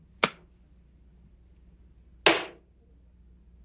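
A short sharp click, then a louder sharp slap about two seconds later, as a leather police badge wallet is handled, snapped shut and put away or set down.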